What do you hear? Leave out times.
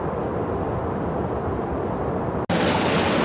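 Small waterfall and stream rushing steadily.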